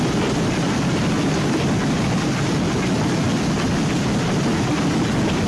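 Heavy rain mixed with hail pelting down in strong wind, a loud steady rush, with wind buffeting the microphone.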